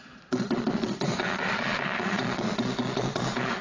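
Elk hair being evened in a hair stacker, the stacker tapped rapidly against the tying bench: a quick, steady run of sharp taps starting about half a second in and stopping just before the end, with the bench ringing under them.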